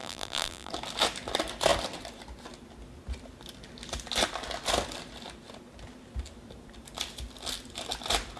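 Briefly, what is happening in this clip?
Foil wrapper of a 2019 Panini Elite Extra Edition card pack crinkling as it is handled and torn open by hand, in three bouts of crackling with short pauses between.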